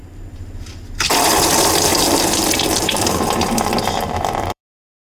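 Coolant running out of a Skoda Fabia's radiator drain plug in a thin stream, draining the cooling system for a flush. The trickle starts about a second in, once the plug is loosened, and cuts off suddenly near the end.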